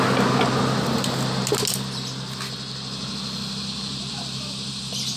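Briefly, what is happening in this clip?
Sharp metallic clicks and taps of small kickstarter parts (washer, circlip, shaft) being handled and fitted on a scooter's CVT cover.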